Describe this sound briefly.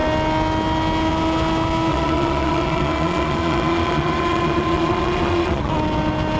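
Motorcycle engine heard from on board at highway speed, pulling hard with its note climbing steadily over rushing wind.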